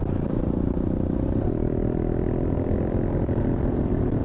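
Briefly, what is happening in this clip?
Kawasaki Ninja 650's parallel-twin engine running under way, its pitch rising and falling with the throttle, over a heavy rush of wind.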